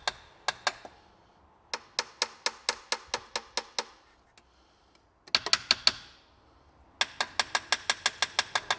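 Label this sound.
hammer tapping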